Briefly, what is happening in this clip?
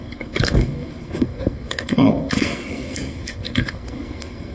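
Light clicks and taps of a screwdriver and small metal parts at an open tractor distributor as a breaker-point screw is taken out.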